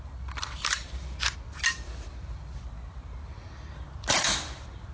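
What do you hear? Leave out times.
Umarex Walther PPQ M2 .43-calibre CO2 pistol firing powder balls with strong blowback.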